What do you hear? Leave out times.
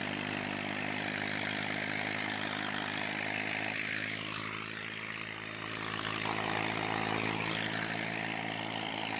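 TAFE 45 DI tractor's direct-injection diesel engine running steadily under load while hauling manure.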